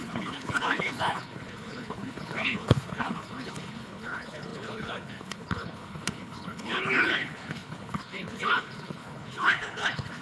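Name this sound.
whistle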